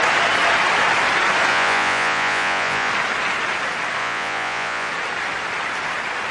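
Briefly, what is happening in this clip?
Audience applauding.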